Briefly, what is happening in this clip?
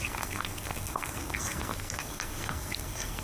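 A kitten chewing and crunching a cat treat, with quick, irregular small crunches and mouth clicks.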